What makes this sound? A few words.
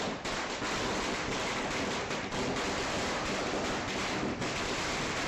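firecracker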